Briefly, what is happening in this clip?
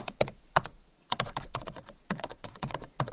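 Fast typing on a laptop keyboard.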